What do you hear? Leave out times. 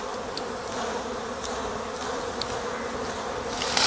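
Honeybees buzzing in a steady, low hum around an opened hive during honey harvesting.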